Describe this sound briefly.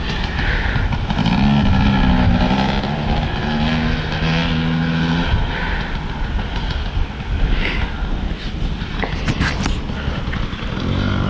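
Dirt bike engines revving on a motocross track, the pitch rising and falling.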